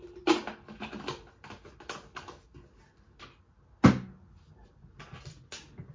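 Plastic water bottle handled and set down on a bedside table: a run of small clicks and rattles, then one sharp knock about four seconds in, with a few lighter clicks after it.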